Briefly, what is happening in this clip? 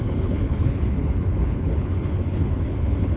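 Class 465 Networker electric multiple unit heard from inside the carriage, running with a steady low rumble.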